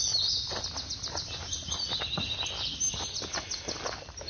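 Forest songbirds singing high, with quick trills of rapidly repeated notes, over soft footsteps on a dirt trail.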